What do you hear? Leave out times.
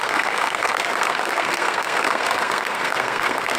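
A hall audience applauding steadily, many hands clapping in a dense, even patter.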